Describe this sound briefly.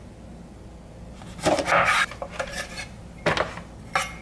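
A chef's knife cutting lemons on a wooden cutting board: irregular knocks of the blade on the wood and short slicing scrapes, coming in scattered bursts with pauses between.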